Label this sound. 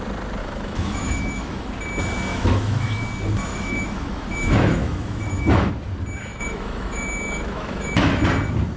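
reversing alarm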